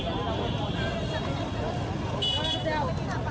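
Busy street-market ambience: people talking nearby and a steady low rumble of traffic, with a brief high-pitched tone about two and a half seconds in.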